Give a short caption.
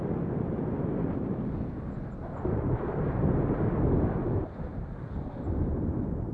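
Airflow from the paraglider's flight rushing over the action camera's microphone.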